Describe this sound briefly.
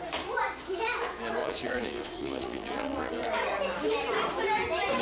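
Young children talking and calling out over one another, several voices at once.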